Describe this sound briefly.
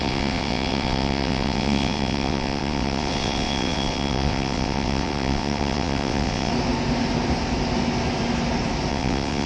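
A train running steadily at the station, a continuous rumble with a steady low hum.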